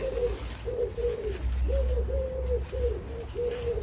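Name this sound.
pigeon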